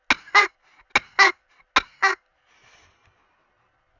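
A man laughing in short bursts, three quick pairs of 'ha-ha' over the first two and a half seconds, a mocking imitation of another man's laugh.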